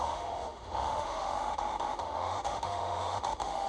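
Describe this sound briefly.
Off-road vehicle engines revving, their pitch repeatedly rising and falling, over a steady low rumble.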